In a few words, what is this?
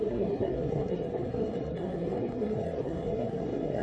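hammer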